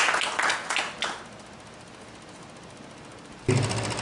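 Audience applauding, a dense patter of many hands clapping that dies away about one and a half seconds in.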